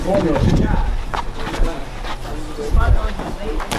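Men's voices shouting and calling out at ringside during a sparring round, with a couple of sharp smacks of boxing gloves landing, one about one and a half seconds in and one near the end. A low rumble of wind on the microphone runs underneath.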